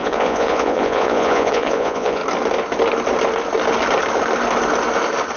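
Countertop blender running, its blades crushing ice cubes and frozen banana chunks in juice and yogurt: a dense clattering over a steady motor whine. It winds down near the end as it is switched off.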